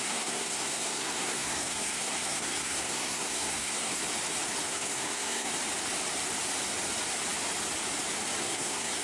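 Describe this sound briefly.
Small waterfall pouring over a rock ledge, heard up close: a steady, unbroken rush of falling and splashing water.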